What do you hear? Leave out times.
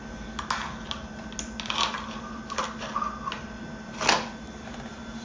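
Scattered clinks and taps of kitchen utensils and cookware, a saucepan and a stainless steel bowl.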